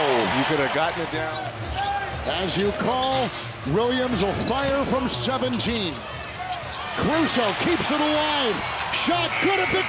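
A basketball being dribbled on an arena's hardwood court, a scatter of short knocks, with faint voices behind.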